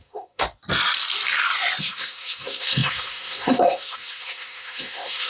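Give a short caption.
Intermittent scrubbing and knocking as a cast iron skillet is worked on in a sink.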